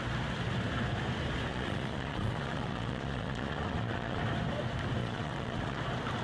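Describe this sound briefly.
Steady rain falling during a thunderstorm, with a couple of brief sharp clicks.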